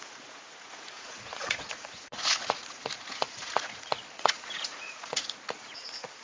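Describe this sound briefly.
Wood fire under grilling meat, hissing steadily.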